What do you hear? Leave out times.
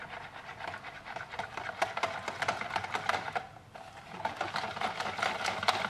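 Wire whisk beating cornstarch into a thick pumpkin purée and egg batter in a bowl: a fast run of light clicks and scrapes against the bowl, with a few brief pauses.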